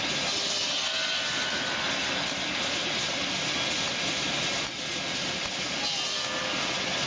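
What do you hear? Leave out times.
Portable steam engine driving a circular saw bench through a long flat belt, the engine, belt and spinning blade running steadily.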